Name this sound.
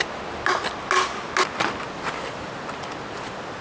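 bamboo handling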